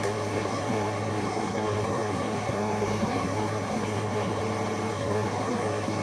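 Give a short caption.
Steady electrical hum made of several fixed tones, holding level throughout.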